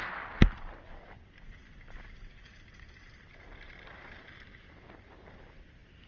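Skis hissing and scraping over snow during a downhill run, loudest in the first second and then easing to a fainter, uneven hiss. One sharp knock comes just over half a second in.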